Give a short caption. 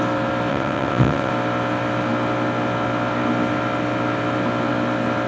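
Aquarium pump humming steadily, with a few light taps.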